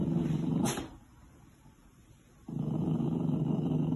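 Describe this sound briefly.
Puppy growling at its own reflection, taking it for a strange dog: two long, low growls.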